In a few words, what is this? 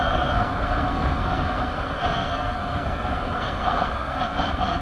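wind noise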